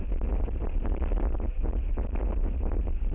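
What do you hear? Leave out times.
Strong wind buffeting the outdoor webcam's microphone: a loud, steady low rumble with gusty crackle.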